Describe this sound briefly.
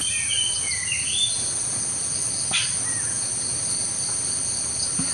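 Outdoor ambience: a steady, high-pitched drone of insects throughout, with scattered bird calls and whistles over it.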